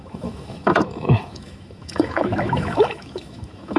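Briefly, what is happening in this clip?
Scattered knocks and bumps on a small wooden canoe as the people aboard shift about.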